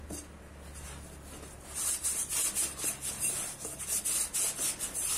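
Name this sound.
glass bowl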